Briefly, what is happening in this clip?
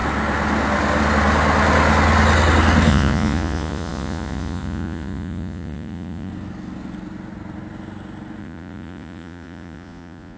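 Scania 143 450's V8 diesel with an open side exhaust pipe, driving up and past.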